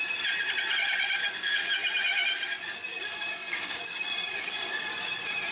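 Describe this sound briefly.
Benchtop Performax bandsaw cutting a curved profile in a wild black cherry board: a steady, loud whine of several high tones that waver slightly as the blade works through the wood.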